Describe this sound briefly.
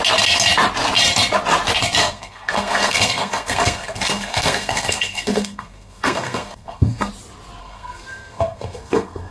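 Whole cashews clattering as a fork pushes them from a plastic tub into a plastic blender grinder cup.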